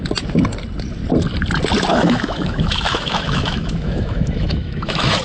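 Water splashing at the side of a boat as a blue catfish is grabbed by the jaw at the surface and thrashes, with several sudden splashes in the first half and another about four and a half seconds in.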